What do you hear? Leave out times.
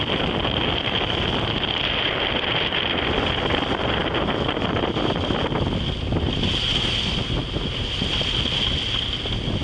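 Wind buffeting the microphone on a sailboat under way, with water washing along the hull and a steady high tone underneath.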